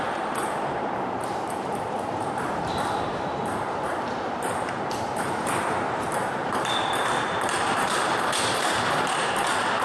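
Table tennis ball clicking against bats and table: scattered sharp ticks at first, then a quick run of louder ticks from about seven and a half seconds in as a rally is played.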